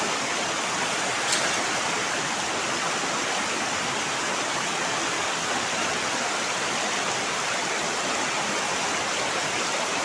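Steady rush of a small rocky river's rapids, water churning over and around boulders.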